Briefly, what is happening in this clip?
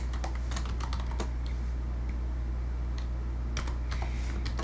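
Typing on a computer keyboard.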